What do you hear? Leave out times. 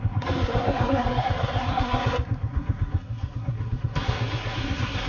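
ATV electric winch motor whining in several short runs, stopping and starting, as the plow-lift winch is worked.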